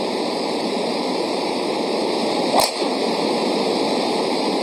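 Golf driver striking a ball off the tee: a single sharp crack nearly three seconds in, over a steady background hiss.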